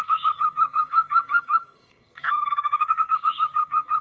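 Zebra dove (perkutut) calling: a rapid run of short, clear cooing notes, about seven a second, in two phrases with a brief pause between them.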